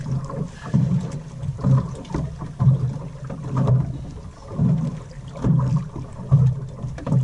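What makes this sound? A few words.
wind and water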